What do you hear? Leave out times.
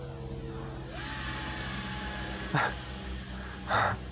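The 50 mm electric ducted fan of a small 3D-printed RC jet whining in flight.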